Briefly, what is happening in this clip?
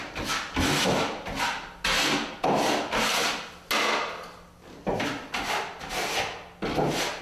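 A 6-inch drywall taping knife scraping drywall mud off a metal mud pan and spreading it into a gap in a drywall corner.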